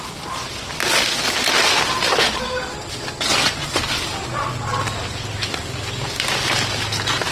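Rustling and crunching noises, loudest for about a second and a half starting near a second in, followed by a few scattered sharp clicks.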